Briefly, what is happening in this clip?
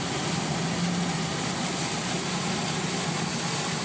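A vehicle's engine running steadily at low speed, heard from inside the cab, with water washing against the vehicle as it wades through a flooded road.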